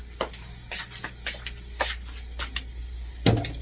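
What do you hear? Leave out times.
A scatter of light clicks and knocks from a stainless steel cooking pot and kitchen utensils being handled.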